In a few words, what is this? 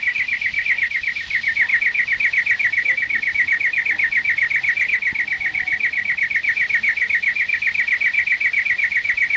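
greenfinch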